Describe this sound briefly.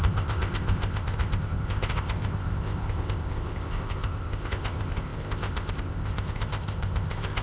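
Diesel engine of a 1986 Ford LTL 9000 truck running under way, heard inside the cab, a deep steady drone.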